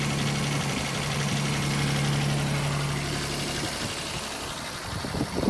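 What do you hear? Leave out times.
JCB 18Z-1 mini excavator's diesel engine idling steadily close up.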